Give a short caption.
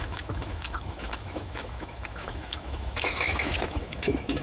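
Chopsticks and utensils clicking and clinking against dishes and a metal tabletop grill pan, in scattered separate taps.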